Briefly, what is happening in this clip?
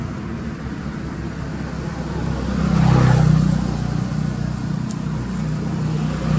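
Motor vehicles passing on a road.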